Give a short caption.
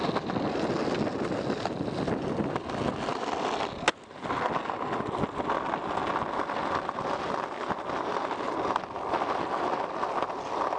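Skateboard wheels rolling on rough asphalt in a steady rumble, with a few sharp clacks of the board. The sound cuts off abruptly several times.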